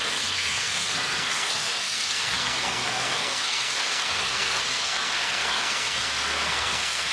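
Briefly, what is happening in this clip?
Fireworks figure burning on a tall frame: its fountains and spinning pinwheels give a steady, loud hiss of spraying sparks.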